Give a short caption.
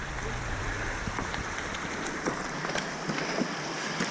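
Footsteps crunching over loose rock and scree.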